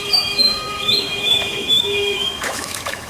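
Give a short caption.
Birds calling outdoors.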